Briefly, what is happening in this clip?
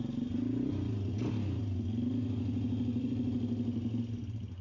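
WPB 140 pit bike's single-cylinder four-stroke engine running steadily at low revs as it is ridden slowly.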